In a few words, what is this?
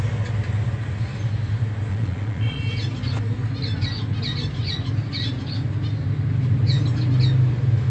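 rumble and birds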